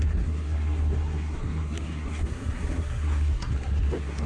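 Wind rumbling over an action camera's microphone as a mountain bike rolls slowly along a dirt trail, with scattered light clicks.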